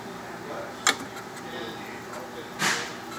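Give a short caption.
Thermo Microm HM 355S motorized microtome powered on, giving a steady hum.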